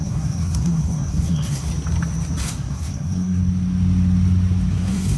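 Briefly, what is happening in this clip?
Wooden poles of a stick shelter knocking and leafy branches rustling as they are handled, with a few sharp clicks, over a steady low rumble.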